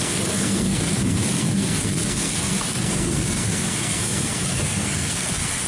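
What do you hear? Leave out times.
Strong gusty cyclone wind buffeting the microphone.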